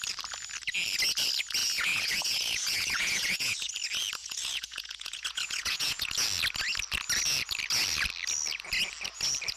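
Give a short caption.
Recorded swiftlet calls from a 'suara inap' (roosting-call) lure track, the kind played in swiftlet nest houses to attract birds to roost: a loud, unbroken mass of high-pitched chirping and twittering from many birds, labelled as baby swiftlet calls.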